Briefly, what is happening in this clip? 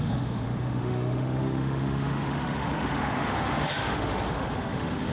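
A steady procession of motorcycles riding past one after another, their engines overlapping without a break, each engine note rising and falling as it goes by.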